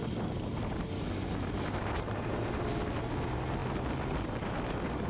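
Motorcycle riding along a road: the engine runs with a steady low hum under wind rushing over the microphone.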